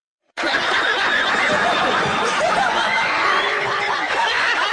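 Half a second of silence, then a crowd of people laughing loudly together, many voices overlapping.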